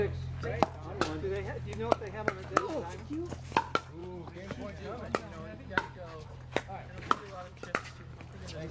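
Pickleball rally: paddles hitting the hollow plastic ball, about a dozen sharp pops at an uneven pace, roughly half a second to a second apart.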